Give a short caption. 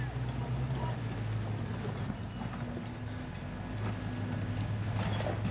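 Off-road Jeep's engine running steadily at low revs as it crawls up over rocks, with a few sharp knocks and crunches of tyres and rock along the way.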